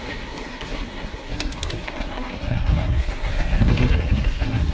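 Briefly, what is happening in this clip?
Wind buffeting the microphone during a mountain bike ride, over the steady rolling noise of the bike on a dirt trail with small rattles.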